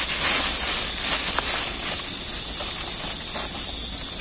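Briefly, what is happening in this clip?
A steady high-pitched chorus of crickets and other insects.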